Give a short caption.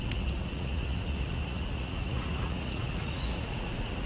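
Small songbirds giving short, high chirps scattered throughout, over a low steady rumble and a steady high hum. A brief low thump late on.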